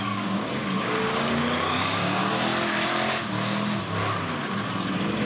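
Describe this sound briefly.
Dodge Charger's engine revving hard during a burnout, its pitch sweeping up and down repeatedly.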